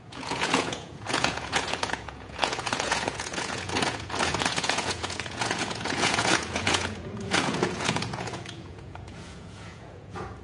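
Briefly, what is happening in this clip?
Foil-lined plastic snack packets crinkling and rustling as they are handled and cut open with scissors, with corn puffs poured out into a ceramic bowl.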